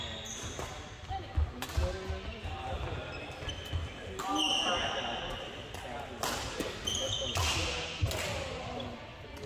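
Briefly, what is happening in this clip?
Badminton play on a wooden sports-hall floor: sharp racket strikes on the shuttlecock, sneakers squeaking on the court, and players' voices around the hall.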